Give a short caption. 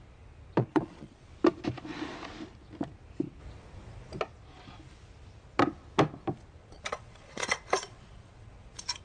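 Traditional brass bar-key padlock being worked open and handled: a run of small, irregular metal clicks and clinks.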